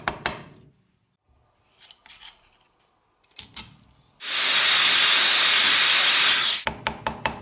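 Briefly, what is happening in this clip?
Hammer blows on a steel punch, folding a thin metal sheet over a form clamped to a steel block.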